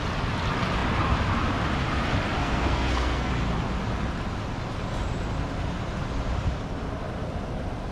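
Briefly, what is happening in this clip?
Street traffic on a wet road.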